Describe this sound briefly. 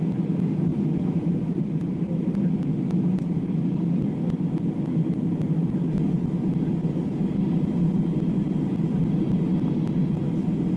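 Steady cabin noise of an Airbus A320 climbing after takeoff: engine and airflow drone heard from inside the cabin, an even low rumble.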